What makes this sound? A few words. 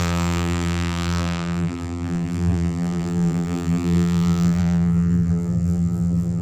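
motorcycle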